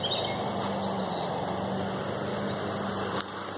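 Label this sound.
engine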